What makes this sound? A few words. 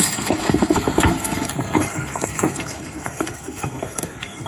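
horse hooves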